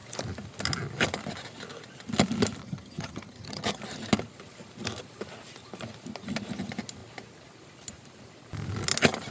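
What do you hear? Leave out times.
Stitching chisel (pricking iron) in a hand press punching stitching holes through a leather strap into a foam pad: clusters of sharp clicks and knocks from the press strokes, with rustling as the strap is shifted between them.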